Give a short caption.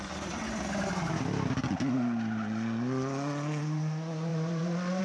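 Rally car passing close at speed: a loud rush as it arrives.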